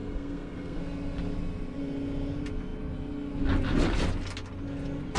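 Volvo excavator's diesel engine running steadily, heard from inside the cab. About three and a half seconds in, branches crackle and scrape, and near the end a sharp crack sounds as the branches of a tree pulled toward the machine strike the cab.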